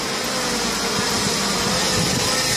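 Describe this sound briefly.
A motor vehicle on the street.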